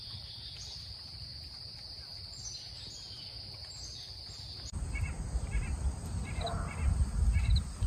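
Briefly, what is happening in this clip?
Steady high-pitched chorus of late-summer insects, with short high chirps now and then.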